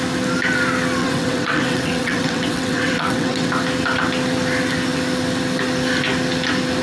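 Gulab jamun dough balls deep-frying in oil on a low flame: scattered, irregular pops and clicks from the oil and the spatula, over a steady low hum.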